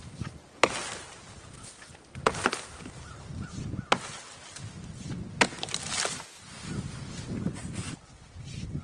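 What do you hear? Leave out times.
Freshly sharpened Plumb Permabond Dayton-pattern axe chopping into a fallen tree limb.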